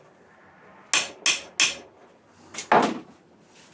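Hammer blows on the cast-iron body of a Record No. 3 bench vice, knocking the sticking sliding jaw loose: a loose series of sharp metallic knocks, with a louder, heavier clunk about three seconds in.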